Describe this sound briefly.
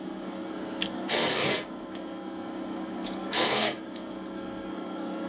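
Pneumatic air chisel hammering through the copper windings of an electric motor stator, cutting the copper free.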